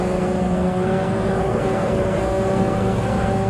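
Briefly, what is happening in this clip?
Motorboat running under way: steady engine noise mixed with rushing wind and water.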